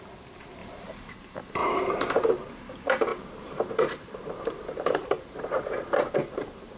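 Scattered light clicks and taps of hands working at the battery compartment inside a biometric pistol safe, over faint rustling, with one sharper click near the end.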